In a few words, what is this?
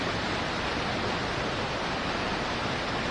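rapids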